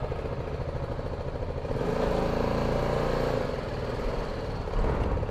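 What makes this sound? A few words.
motorcycle engine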